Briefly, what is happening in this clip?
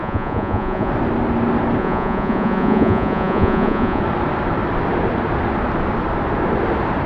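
Airbus A320neo's Pratt & Whitney PW1127G geared turbofan engines running at taxi power as the airliner rolls along the taxiway.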